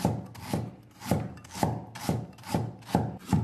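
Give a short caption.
Chinese cleaver slicing ginger thinly on a round wooden chopping block.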